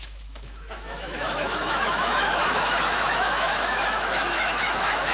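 Studio audience laughing: the laugh breaks out about half a second in, swells over the next second and holds steady and loud.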